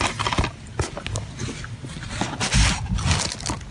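Plastic DVD case handled in its loosened cellophane shrink wrap: a sharp click about a quarter second in, then scattered clicks and crinkling of the wrap.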